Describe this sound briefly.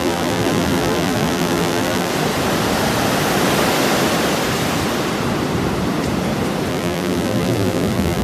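Ocean surf breaking and washing up the sand in a steady rush of water noise.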